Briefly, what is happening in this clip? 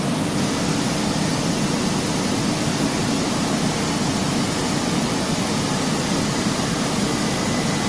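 Automatic rollover car wash machine running with an empty bay: a loud, steady rushing noise over a low hum, unchanging throughout.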